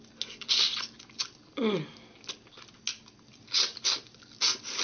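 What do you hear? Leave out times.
Mouth sounds of eating crab from a seafood boil: slurping and sucking juice and meat from the shells, with wet chewing and crunching in irregular bursts. A few short falling vocal sounds come in between.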